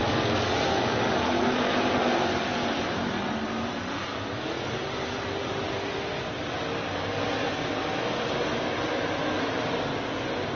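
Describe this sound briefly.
A field of dirt late model race cars running around the track, their V8 engines blending into one continuous noise.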